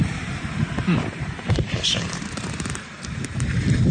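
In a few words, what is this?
car, wind noise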